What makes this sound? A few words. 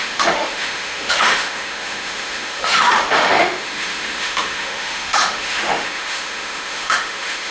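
spoon and wok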